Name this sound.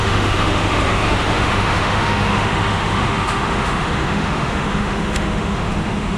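vehicle engine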